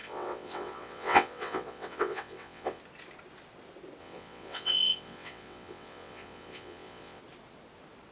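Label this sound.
electric motor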